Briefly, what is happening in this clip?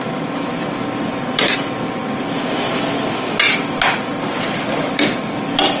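Metal spoon mashing boiled potatoes on a ceramic plate, clinking and scraping against the plate.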